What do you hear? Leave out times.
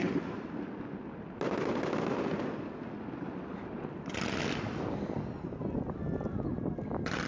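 Fireworks going off.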